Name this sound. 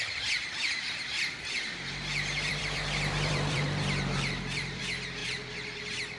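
parrot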